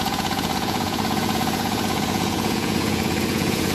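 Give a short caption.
Engine-driven rice thresher running steadily as bundles of dried rice stalks are fed into its drum, with threshed straw blowing out of the chute.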